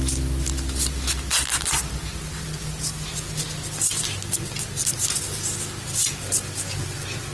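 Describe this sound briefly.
Sheet of origami paper rustling and creasing under the fingers as it is folded, with a few short crinkles and taps.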